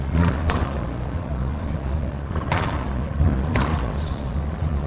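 Squash rally: the ball is struck by rackets and hits the court walls, giving about four sharp cracks at uneven spacing. Short high squeaks come between the cracks.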